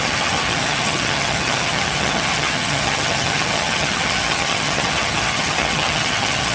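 Small waterfall splashing steadily into a shallow stream pool: a constant rush of falling water.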